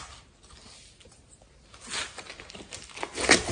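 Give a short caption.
Hands squeezing, folding and stretching a large lump of glossy slime mixed with clay and glitter, giving quick irregular sticky clicks and crackles as it is worked.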